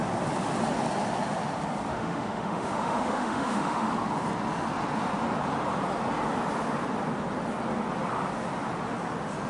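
Steady outdoor background noise: an even rumble with no distinct events. Two faint, brief high-pitched tones come about halfway through.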